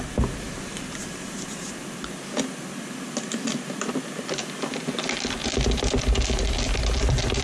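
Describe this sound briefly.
Sharp, scattered clicks and taps of a screwdriver working screws into the plastic case of a Turnigy TGY-i6 RC transmitter, with the case being handled.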